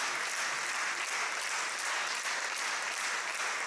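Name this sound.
applause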